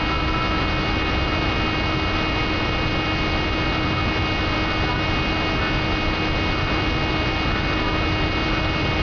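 Steady electrical hum over hiss, with a few faint constant high tones and no change throughout.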